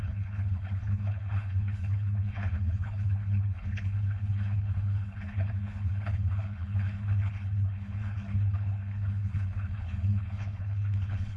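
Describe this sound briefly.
Motorboat engine running at a steady drone, with wind and water rushing past the hull.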